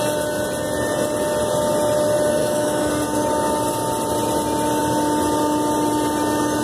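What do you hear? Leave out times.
Komo VR510 Mach 1 CNC router spindle running and cutting through a sheet: a steady whine of several held tones over a constant hum and cutting noise.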